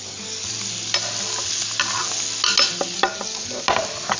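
Chunks of Egyptian beef sausage sizzling in hot oil in a frying pan, with scattered sharp clicks and knocks as chopped garlic is tipped in from a wooden cutting board. The loudest knocks come about two and a half seconds in and again about a second later.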